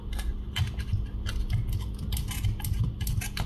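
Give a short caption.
Irregular sharp clicks and crackles of a plastic opening pick and fingers working around the edge of a Xiaomi Mi 10's glass back cover, as it comes away from its adhesive.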